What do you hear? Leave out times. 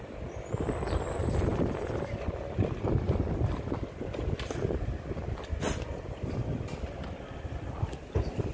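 Street sound of a bicycle ride through town.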